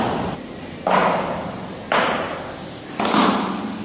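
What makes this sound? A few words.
rotary tool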